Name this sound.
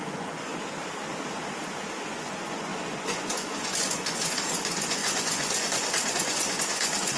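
sewing machine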